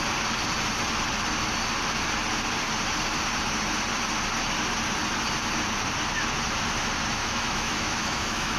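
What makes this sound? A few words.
compressed air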